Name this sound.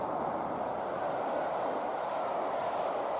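train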